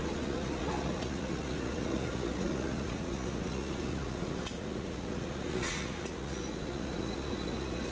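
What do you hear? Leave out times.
Automatic armature testing machine running.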